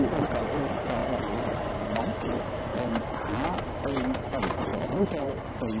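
Muffled talking from the rider over the steady running of a Honda ST1300 Pan European motorcycle and wind noise at road speed.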